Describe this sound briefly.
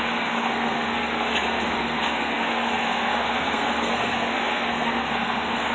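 Fire department tower ladder truck's diesel engine idling steadily, a constant hum under street noise.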